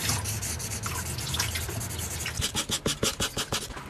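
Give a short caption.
Pen scratching on a kraft-paper tube: a steady rubbing.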